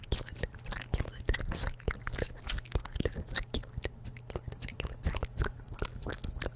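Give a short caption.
Gum being chewed right up against a microphone.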